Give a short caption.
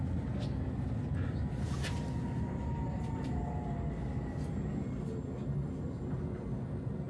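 Steady low rumble of a light-rail tram's wheels and running gear, heard from inside the car.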